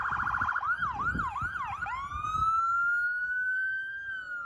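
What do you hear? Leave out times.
Emergency vehicle sirens wailing, rising and falling in slow sweeps with more than one siren overlapping.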